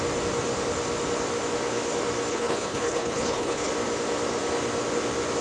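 Southern Fan Co. Tara ceiling fan running, a steady motor hum with the whir of its spinning wooden blades.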